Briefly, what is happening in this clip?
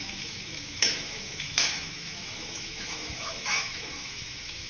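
Beaten egg sizzling in a steel kadhai while a steel spoon stirs it, with a steady frying hiss and a handful of sharp scrapes and clinks as the spoon hits the pan.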